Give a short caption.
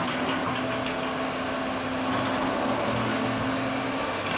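Hydraulic excavator's diesel engine running steadily while demolition debris of broken wood and rubble is dropped from its bucket into a steel roll-off dumpster.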